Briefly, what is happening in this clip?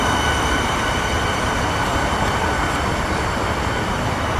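An electric suburban train pulling out and running past, its wheels rumbling under a set of steady high whining tones.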